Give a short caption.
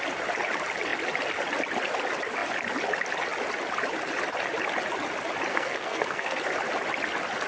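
River current babbling and trickling over stones close to the microphone: an even, unbroken water sound with fine splashy flicker.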